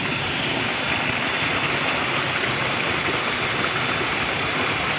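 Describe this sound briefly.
Small muddy ditch of water running and rippling steadily, a constant rushing hiss.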